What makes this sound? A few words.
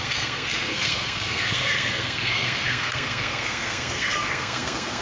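animal calls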